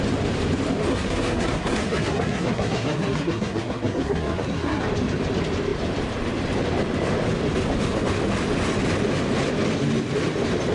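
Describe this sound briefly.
Freight train cars rolling past at steady speed, their steel wheels clacking over the rail joints.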